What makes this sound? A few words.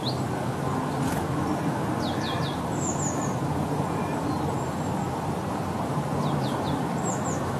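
crow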